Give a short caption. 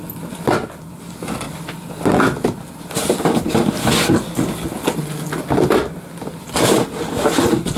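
Small metal cat-food cans knocking and clinking against each other and against a plastic storage bin as they are stacked in, in irregular sharp knocks.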